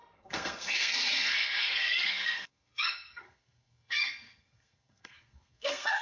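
A puppy yapping: two short, sharp yips, then a rapid run of barks near the end. Before them, a loud rushing noise lasts about two seconds and cuts off suddenly.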